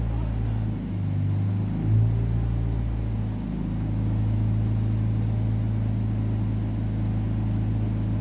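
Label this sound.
forklift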